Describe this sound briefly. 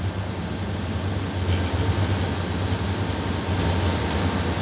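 Steady roar of airflow and jet engines on a Boeing 777 flight deck in the climb after takeoff, with a strong low hum underneath.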